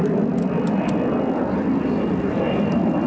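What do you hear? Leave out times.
A military jet fighter flying display passes.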